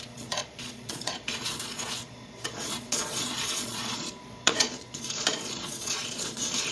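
Metal spoon stirring dry granulated sugar in a small pan, with irregular scrapes and light clinks of the spoon against the pan.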